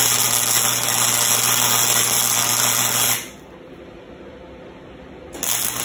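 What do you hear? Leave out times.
Wire-feed arc welder welding steel chain links.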